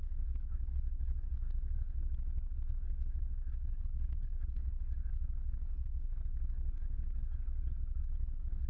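Can-Am Maverick side-by-side engine idling with the vehicle stopped: a steady, loud, low rumble with no change in pace.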